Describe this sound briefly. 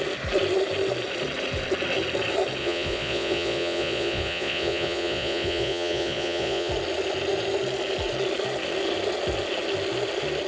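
Countertop blender running steadily at speed, grinding garlic cloves with water and cumin into a smooth paste.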